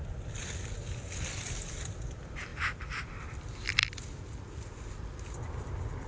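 Wind buffeting the microphone as a steady low rumble, with a few short crackling rustles of the nylon cast net and dry reeds being handled, about two and a half and three and a half seconds in.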